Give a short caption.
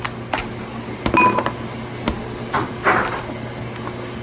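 Cooked snow crab leg shells cracking and snapping as they are broken apart by hand: irregular sharp cracks and clicks.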